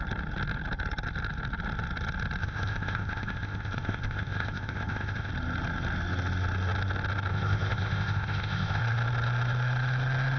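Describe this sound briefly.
Dirt-track race car's engine heard from inside the cockpit at racing speed, a loud, steady drone.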